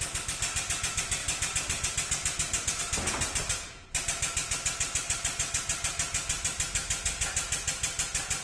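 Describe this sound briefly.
Air-over-hydraulic pump on an engine hoist running with a fast, even pulsing and hiss as it raises the aircraft engine.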